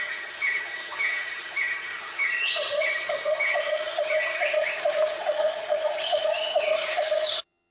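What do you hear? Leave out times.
Forest ambience of many birds calling, with runs of short repeated chirps and quick falling whistles over a steady hiss.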